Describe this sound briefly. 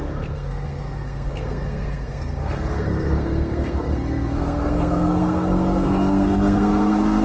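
Single-cylinder motorcycle engine under way, with wind rumble on the microphone.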